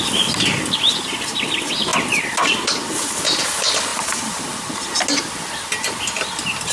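Scattered sharp clicks and knocks, about eight of them, as a biplane's wooden propeller is pulled through by hand to turn the engine over before starting, with faint birdsong behind.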